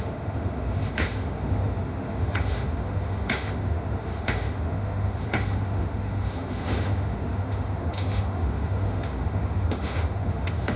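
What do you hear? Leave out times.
Chef's knife dicing tomatoes on a wooden cutting board.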